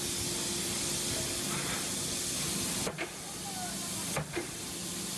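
Forging hammer striking three times, about 1.3 seconds apart, over a loud steady hiss and a low hum.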